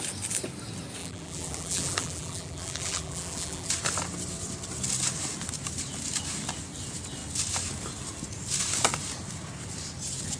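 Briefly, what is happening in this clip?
Hands crushing and crumbling dry, molded chunks of grey powder in a plastic bucket: a run of crisp crunches and crumbling.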